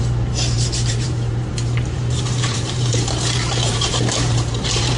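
Snack packaging rustling and crackling as it is handled, with sharper crackles gathering from about halfway through, over a steady low hum.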